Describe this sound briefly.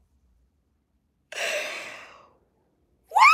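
A woman laughing and gasping in pain from a fresh burn from hot tea: a falling cry.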